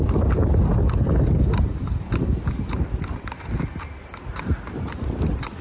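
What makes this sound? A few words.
horse hooves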